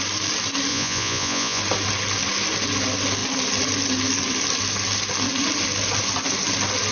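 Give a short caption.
Oil sizzling steadily in a pot of browned onions with mint and coriander leaves, a dollop of ginger-garlic paste just added on top.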